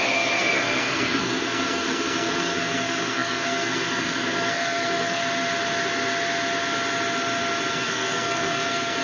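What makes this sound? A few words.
vacuum cleaner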